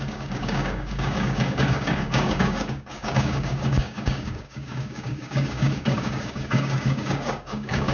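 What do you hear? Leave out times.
Small brass wire brush scrubbed by hand back and forth over a rusty steel scabbard part, taking off rust.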